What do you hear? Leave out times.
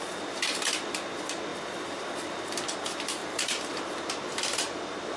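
Clicks and rattles of plastic lawn-mower parts and a small plastic bag of fittings being handled, in a few short clusters over a steady background hiss.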